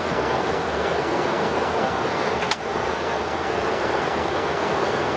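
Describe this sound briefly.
Steady rushing noise on the flight deck of a Boeing 777-300ER in flight: airflow and engine noise heard from inside the cockpit.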